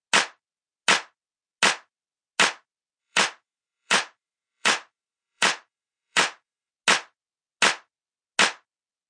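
Hand claps on a steady beat, one about every three-quarters of a second (80 to the minute), thirteen claps in all with silence between. Each clap is a quarter note in a 4/4 rhythm of unbroken quarter notes with no rests.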